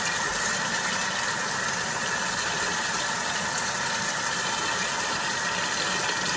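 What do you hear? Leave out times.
Water running steadily from a kitchen faucet into the sink at full flow, an even rushing sound.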